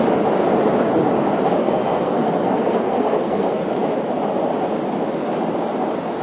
Diesel locomotive. Diesel shutdown.
Recorder: Tascam DR-40
Place: Omsk railway station.
Recorded at 2014-05-02.
locomotive, diesel-locomotive, railroad, field-recording, trains, rail, railway